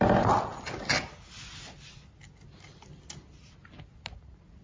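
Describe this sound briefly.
Handling noises of an air pistol and metal pellet tins being picked up and set down on cardboard and a wooden floor.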